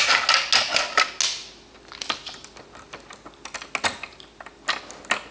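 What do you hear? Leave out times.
Irregular light clicks and taps in small clusters as a husky's nose and mouth bump at a round plastic cat toy.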